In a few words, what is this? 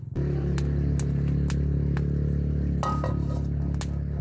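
wood fire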